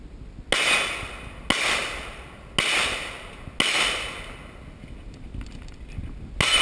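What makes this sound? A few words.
pistol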